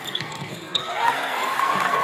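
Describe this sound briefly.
Netball play on an indoor wooden court: players' short shouted calls and a ball bouncing and striking hands, echoing in a large hall.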